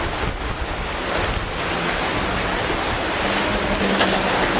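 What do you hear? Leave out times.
Rough surf and strong wind noise on the microphone.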